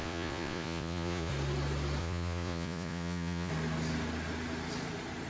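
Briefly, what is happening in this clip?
CrossCountry Class 221 Voyager diesel-electric train pulling away.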